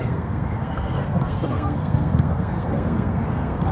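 Outdoor ambience of a youth football match: distant players' voices and short calls across the pitch over steady low background noise.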